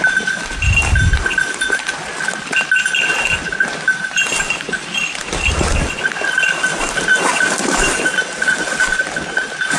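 A hunting dog's bell ringing continuously at one steady pitch, jingling without a break: the dog is on the move, not on point. Dry leaves crackle, and there are two low thumps about one and five and a half seconds in.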